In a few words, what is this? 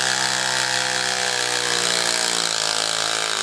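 tractor engine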